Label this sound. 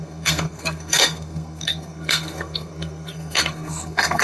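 headlight shell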